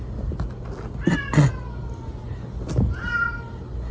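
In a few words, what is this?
cat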